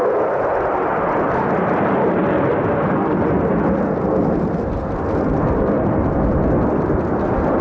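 F-16 fighter jet's engine noise, a loud steady jet sound, as the jet flies a hard demonstration turn with its afterburner lit at first.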